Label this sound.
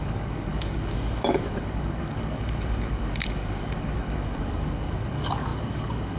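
clicks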